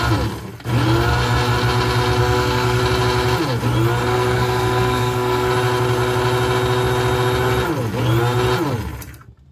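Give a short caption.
Electric blade spice grinder running in pulses, grinding dried seasonings to powder.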